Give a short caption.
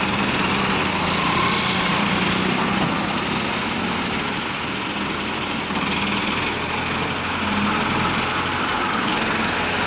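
Diesel engine of an ACE hydra pick-and-carry crane running steadily as it holds a lift.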